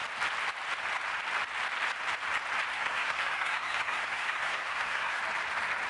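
Audience applauding, faint, a dense patter of many hands clapping that tapers off near the end.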